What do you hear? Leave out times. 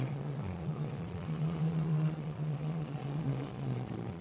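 JNR C62 steam locomotive and its train running, a continuous heavy rumble with sustained low droning tones that slide in pitch now and then.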